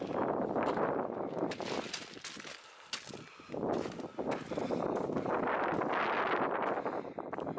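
Footsteps crunching and sliding on loose scree, each step a rough gust of noise about a second long, with sharp clicks of stones knocking together.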